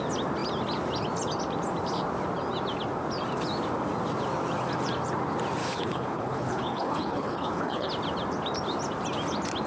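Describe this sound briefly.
Many small songbirds chirping and twittering continuously over a steady background rush of noise.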